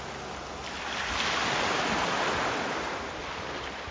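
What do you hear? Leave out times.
Small sea waves breaking on a pebbly shore.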